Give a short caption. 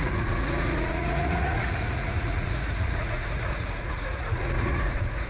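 Go-kart's small petrol engine running under the driver, its pitch rising again and again as it accelerates and dropping as it eases off, with brief high-pitched squeals several times.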